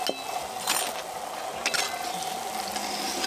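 Aloo chops deep-frying in hot oil in a steel wok, a steady sizzle, with several sharp clinks as a metal slotted spoon knocks against the wok while lifting the chops out.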